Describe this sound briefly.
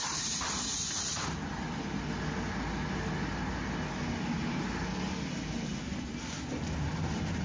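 Neman 5201 city bus heard from inside the cabin.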